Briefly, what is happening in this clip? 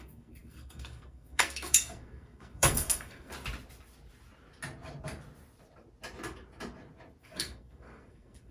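LED light tubes being pushed and twisted into the sockets of a medicine cabinet's side light fixtures. About a dozen sharp plastic clicks and knocks come at irregular intervals, with handling and rubbing between them.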